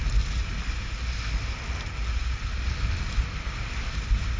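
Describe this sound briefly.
Wind rumbling on the microphone of an action camera riding on a kitesurfer, over the hiss and splash of a kiteboard skimming across choppy water.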